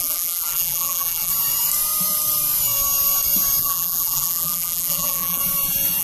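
Electric fishing reel's motor whining steadily as it winds line in under the load of a fish hooked deep, its pitch wavering slightly.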